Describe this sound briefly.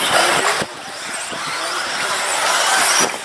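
Radio-controlled off-road racing buggies running laps, their motors swelling and fading as the cars pass, accelerate and brake.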